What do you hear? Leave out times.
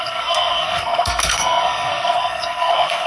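Small electric motor and plastic gearbox of a toy domino train running on low voltage, a steady whine.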